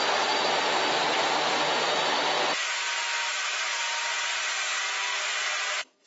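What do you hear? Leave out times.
Table saw with a dado stack running while a board is pushed through it to cut a groove.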